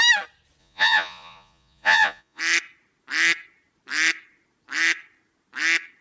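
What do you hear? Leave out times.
A duck quacking over and over.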